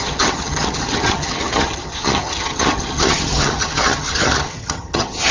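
Irregular rustling and rubbing: light scrapes and small clicks of handling close to the microphone, with no steady sound.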